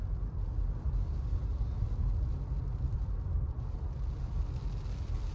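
Steady low rumble of a car driving slowly on a snow-covered road, heard from inside the cabin: engine and tyre noise.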